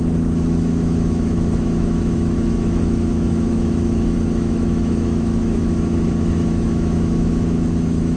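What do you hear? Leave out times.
Truck engine running steadily on the road.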